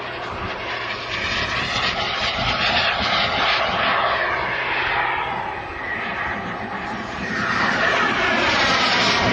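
Small gas-turbine engine of a Reaction 54 radio-controlled model jet in flight: a steady jet roar and whine that swells twice as the model passes, its pitch falling as it goes by near the end.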